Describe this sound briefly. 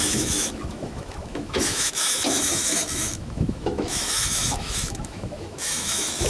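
Wind blowing across the microphone on an open boat deck.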